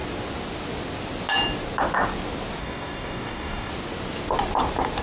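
A whisk clinking against a glass mixing bowl as a thick sesame dressing is whisked: one ringing clink about a second in, two lighter taps just after, then a quick run of clinks near the end.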